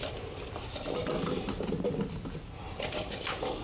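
Raw cubed potatoes being dropped by hand into a slow cooker: soft, irregular knocks and taps.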